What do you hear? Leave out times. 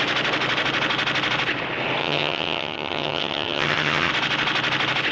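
Battle noise: a tank's engine running under several bursts of rapid machine-gun fire.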